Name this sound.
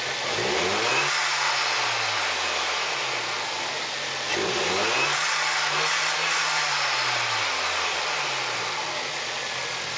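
car engine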